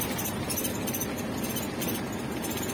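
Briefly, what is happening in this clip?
Minibus driving at speed on a highway, heard from inside the cabin: a steady mix of engine and road noise.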